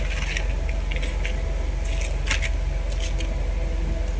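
Hands rubbing a dry seasoning rub into a raw whole chicken on parchment paper: faint, irregular rustling and crinkling of the paper with soft squishes, over a steady low hum.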